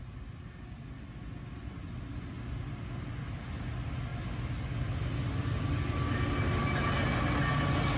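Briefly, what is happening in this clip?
CSX diesel freight locomotives approaching and passing, their engine rumble growing steadily louder.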